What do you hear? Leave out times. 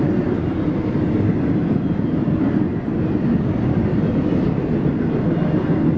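CSX intermodal freight train rolling past, a loud, steady noise of its cars' wheels on the rails that holds even throughout.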